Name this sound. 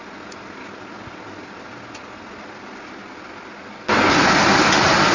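room noise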